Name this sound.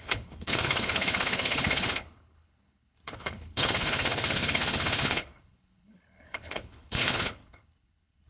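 impact wrench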